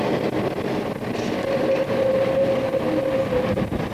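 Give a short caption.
Steady street traffic noise, a continuous rumble of passing vehicles.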